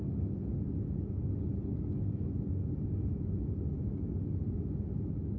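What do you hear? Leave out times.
Steady drone of an airliner in flight heard inside the passenger cabin: engine noise and rushing air with a low hum.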